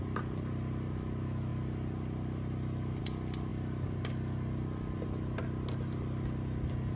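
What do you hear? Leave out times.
Steady low mechanical hum, like a motor running at constant speed, with a few sharp clicks and light handling noise over it.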